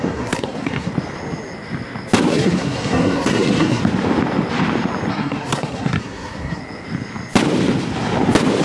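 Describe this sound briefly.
Mad Ox T-Rex 500-gram fireworks cake firing its shots: sharp bangs of shells bursting overhead, with crackle breaks.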